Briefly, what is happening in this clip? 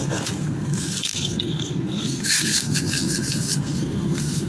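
Metal-detecting pinpointer probe and gloved hand poking and scraping through dry grass and dead leaves, giving a few sharp crackles and scrapes, over a low steady rumble.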